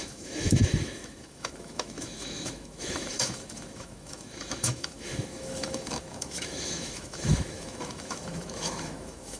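Paracord ends being pulled back through a tightly woven paracord lead with needle-nose pliers: cord rustling and rubbing, with scattered sharp clicks and a low handling thump about a second in and another later on.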